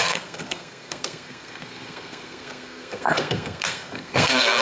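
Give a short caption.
DeWalt cordless drill-driver running to drive the ground-wire screw into a metal ceiling electrical box.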